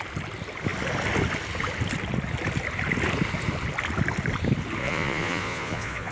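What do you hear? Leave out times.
Shallow water swishing and splashing around legs wading through it, in uneven strokes.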